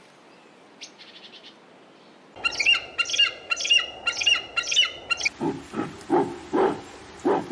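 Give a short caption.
Bird chirps and calls in several short, abruptly joined stretches of outdoor sound.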